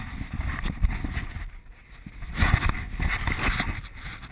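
Rustling, rumbling and bumping of a helmet-mounted action camera being moved about, with wind-like noise on its microphone and a few sharp knocks. The noise swells for about a second just past the middle.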